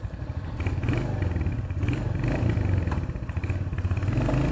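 Royal Enfield Hunter 350's single-cylinder engine starting up and then running at a steady idle.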